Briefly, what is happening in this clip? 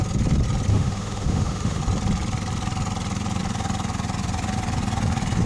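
Small boat engine running steadily as the boat crosses the flooded river, over a constant low rumble.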